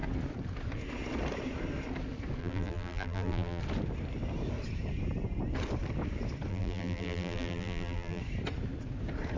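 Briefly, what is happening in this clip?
Heavy wind buffeting on a helmet-mounted camera microphone during a fast mountain-bike descent, over the crunch of Specialized Stumpjumper Evo tyres on dry dirt. Short knocks and rattles come through as the bike hits bumps.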